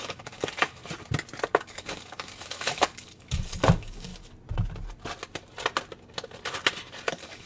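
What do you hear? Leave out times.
Plastic wrappers crinkling and tearing as card boxes and packs are opened by hand, in quick irregular crackles, with a few dull knocks on the table.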